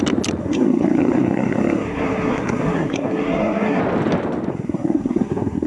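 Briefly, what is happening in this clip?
Dirt bike engine running steadily under throttle with a fast, even firing pulse.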